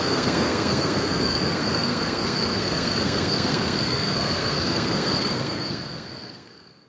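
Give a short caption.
Outdoor ambience.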